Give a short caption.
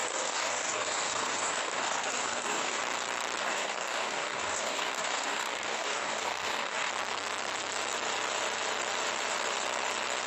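Motorcycle engine running on the move, heard under heavy wind rush on the bike-mounted microphone.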